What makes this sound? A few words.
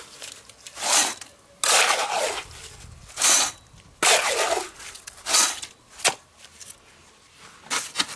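machine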